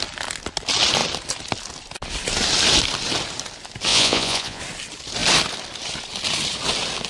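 Footsteps crunching through a thick layer of dry fallen leaves, one slow step about every second.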